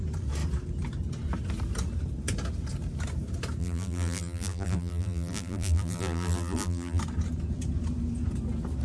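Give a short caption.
Steady low cabin rumble of an Airbus A320neo.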